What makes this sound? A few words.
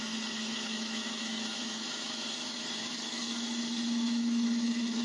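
wood lathe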